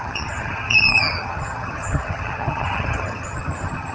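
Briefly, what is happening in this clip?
Water rail calling: short, high, squeaky calls at irregular intervals, several falling in pitch.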